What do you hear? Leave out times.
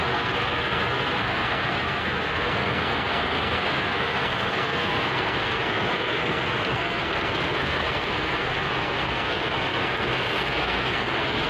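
Heavy rain falling on a car's roof and windscreen, heard from inside the cabin as a steady hiss, with the car's low engine and road rumble underneath.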